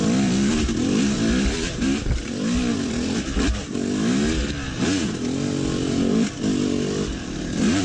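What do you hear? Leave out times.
Yamaha YZ250 two-stroke dirt bike engine revving up and down over and over as it is ridden hard along a trail.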